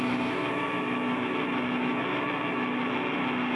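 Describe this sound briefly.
Steady drone of several held tones, with one low tone pulsing slowly.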